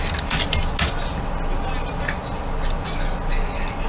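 Computer keyboard typing: faint scattered key taps, with two sharp clicks about half a second apart near the start.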